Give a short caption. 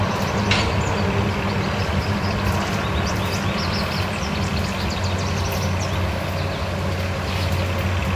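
An engine running steadily, a low even hum.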